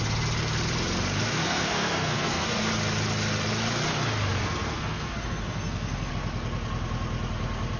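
ZAZ-968 Zaporozhets's rear-mounted air-cooled V4 engine, running on old petrol, revved a few times with its pitch rising and falling, then settling to a steady idle about four and a half seconds in.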